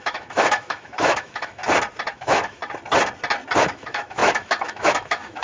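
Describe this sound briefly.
Hand-cranked chaff cutter chopping green fodder: its flywheel blades slice through the grass in a fast, steady rhythm of chops, with the clicking of the feed gears.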